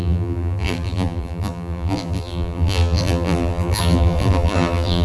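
Socket wrench ratchet clicking irregularly while a spark plug is worked loose, the clicks growing louder and more frequent toward the end, over a low rumble.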